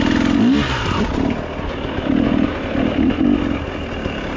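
Enduro motorcycle engine worked on the throttle in uneven bursts, its pitch rising and dropping, with a quick rev about a second in and several short blips later on: the stop-and-go throttle of a bike picking its way up a steep climb over loose soil and boulders.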